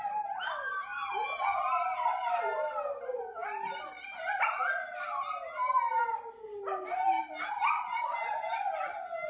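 People and a pet dog howling together: several long howls overlap, each sliding slowly down in pitch, rising again in three waves.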